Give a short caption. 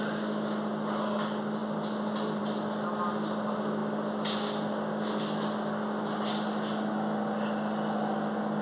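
A steady electric hum, with a few brief faint scrapes as a straight razor shaves the hairline.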